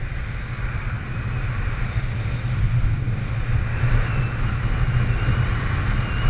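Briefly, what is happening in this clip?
Skis sliding and scraping over packed snow in a steady hiss, with a low wind rumble on the camera's microphone.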